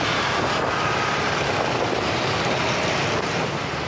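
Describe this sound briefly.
Steady hum of motorbike engines and road traffic, heard while riding in open air through city motorbike traffic. Wind rushes over the microphone throughout.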